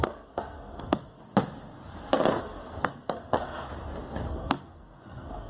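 Fireworks display: aerial shells bursting in about ten sharp bangs at irregular intervals, some a fraction of a second apart, some a second or more.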